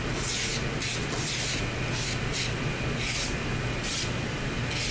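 Paintbrush stroking watercolour paper: about ten short, faint scratchy swishes at an uneven pace, over a low steady hum.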